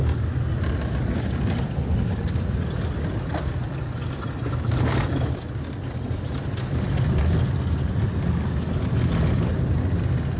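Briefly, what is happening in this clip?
Inside a car driving over a rough dirt road: a steady low engine and tyre rumble, with occasional knocks and rattles from bumps.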